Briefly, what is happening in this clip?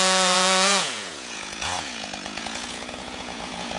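Husqvarna 562 XP two-stroke chainsaw cutting into a conifer trunk at full throttle, its pitch wavering slightly under load.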